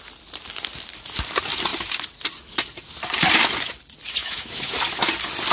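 Irregular rustling and crackling of dry undergrowth, with sharp snaps and clicks scattered throughout.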